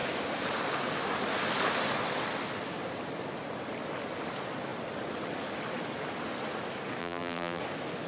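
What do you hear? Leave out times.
Small waves breaking and washing up a sandy, rocky shore.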